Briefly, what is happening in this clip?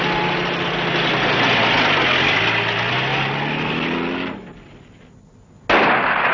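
A vehicle engine revs under a loud rushing noise.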